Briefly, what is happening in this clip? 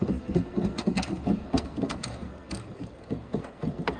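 Unitree quadruped robot walking over plywood terrain.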